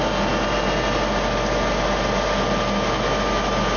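Steady whirring hum of an automatic book-scanning machine's suction and blower fans, an even rush of air with a faint steady tone over it.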